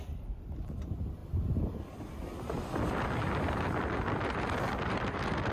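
Wind rushing over the microphone through a moving car's open window, over the low rumble of the car on the road. A white van passes close by at the start, and the wind noise gets much louder a little over two and a half seconds in.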